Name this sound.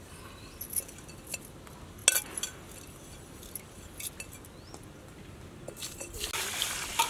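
rice pouring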